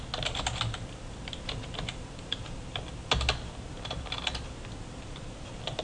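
Computer keyboard typing in short runs of quick keystrokes, with one louder knock about three seconds in.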